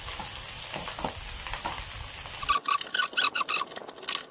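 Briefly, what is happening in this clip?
Spatula stirring and scraping fried rice in a pan, with a light sizzle.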